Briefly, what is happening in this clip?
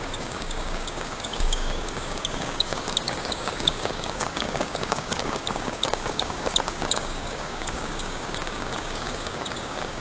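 Many rubber-soled sneakers pounding and squeaking on an indoor court floor as a group of players jogs.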